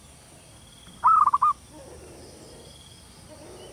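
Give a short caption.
Zebra dove (perkutut) calling.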